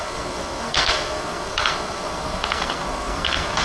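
Typing on a computer keyboard: a few separate keystrokes spaced out over several seconds, as characters are entered one at a time.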